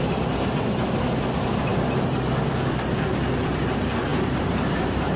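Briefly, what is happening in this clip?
Chain-and-flight corn elevator running, its chain and paddles clattering steadily as it carries ear corn up into the crib, with a tractor engine running under it.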